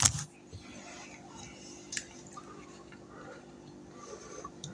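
A sharp knock about a quarter-second in, then faint, muffled voices and a few light clicks.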